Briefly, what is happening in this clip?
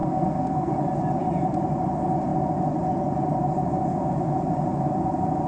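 Steady cabin noise of a jet airliner in cruise: the even drone of the engines and airflow, with a steady hum on top and no change in level.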